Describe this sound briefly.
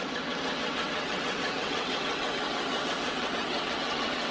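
Diesel locomotive engine running as the train approaches slowly, a steady drone with a low hum that grows gradually louder.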